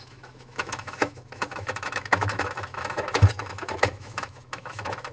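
Plastic parts of a space heater's base being handled: the bottom cover and the zip-tied safety switch bracket knock and click irregularly against each other.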